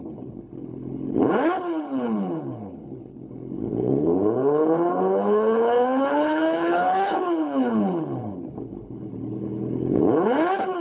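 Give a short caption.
Kawasaki Z800's inline-four engine through a Lextek YP4 aftermarket silencer, revved on the spot from idle.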